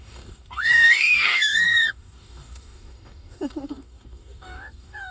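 Toddler's loud, high-pitched squeal of delight, rising and held for about a second and a half, followed by a few short, high little calls near the end.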